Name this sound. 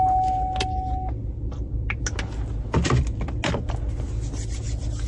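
car chime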